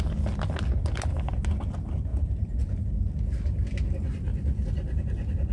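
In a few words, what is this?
plastic bag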